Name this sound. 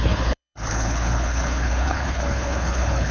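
excavator engine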